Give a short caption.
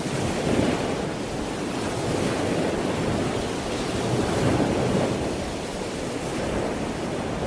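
Ocean surf.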